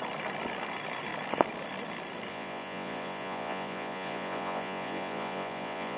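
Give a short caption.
Steady rain falling, with an occasional sharp drip or tick.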